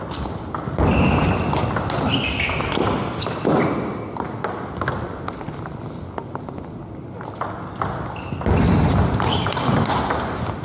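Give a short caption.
Table tennis rallies: plastic balls clicking quickly and unevenly off rubber bats and table tops, from more than one table.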